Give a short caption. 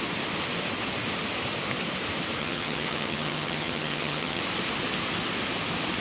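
Mountain stream tumbling down small cascades over rocks: a steady rush of falling water.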